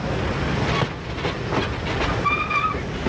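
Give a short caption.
Excursion train hauled by Reading steam locomotive 2102 rolling along the track, a steady rumble with wheels clicking over the rail joints.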